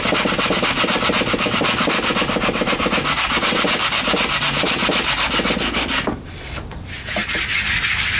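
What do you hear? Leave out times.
Wood rasp scraping back and forth in quick, even strokes along a rattan stave, stripping the bark and rounding the cane.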